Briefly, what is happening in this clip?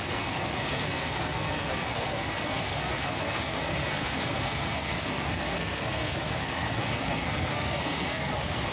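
Freight train of BCCW covered hopper wagons passing close by.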